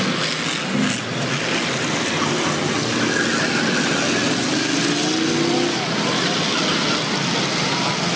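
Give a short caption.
Engines of several race cars running hard as they lap a short oval track, heard from the grandstand.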